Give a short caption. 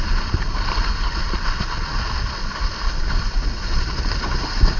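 Skis sliding and scraping over packed snow in a steady hiss, with wind buffeting the microphone as a low rumble.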